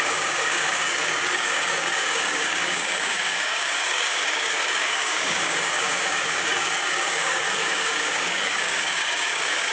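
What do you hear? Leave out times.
Battery-powered motor driving the 3D-printed robot leg's plastic gear train. The leg moves slowly with a loud, steady grinding of dry, ungreased gears.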